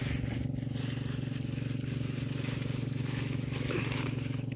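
An engine hums steadily underneath, with a rustling hiss over it that stops abruptly near the end.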